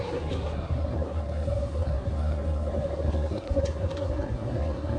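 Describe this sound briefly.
Open-air ambience: a low rumble of wind on a phone microphone, with a steady mid-pitched hum running under it.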